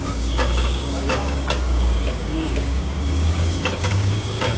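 Steel spatula scraping and knocking against a wide metal pan as it works through a large omelette of runny beaten eggs, in scattered strokes. A low, steady rumble runs underneath.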